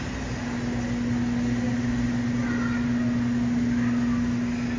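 Steady hum of supermarket refrigeration and ventilation: a constant low drone over a soft rush of air.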